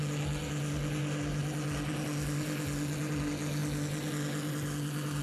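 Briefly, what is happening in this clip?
Diesel engine of a New Holland pulling tractor running at a steady high pitch under full load as it drags the weight sled down the track.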